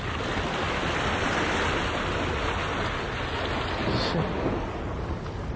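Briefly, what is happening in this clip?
Sea waves washing against the rocks of a breakwater, with wind buffeting the microphone.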